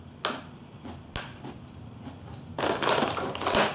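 Plastic film wrapper of a Kinoko no Yama snack packet handled and torn open. Two sharp crackles come first, then about a second of dense crinkling near the end, finishing with a sharp snap.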